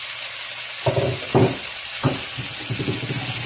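Vegetables and spice sauce sizzling steadily in a frying pan. About a second in, a wooden spatula starts stirring, knocking and scraping against the pan.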